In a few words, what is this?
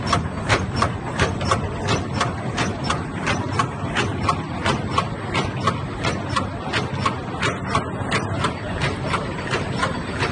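box erecting machine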